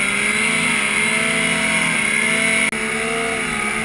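Yamaha Nytro snowmobile's four-stroke triple engine running hard under steady throttle while the sled ploughs through deep powder, its pitch wavering slightly over a steady hiss. Near the end comes a sharp knock, and the engine backs off to a lower pitch.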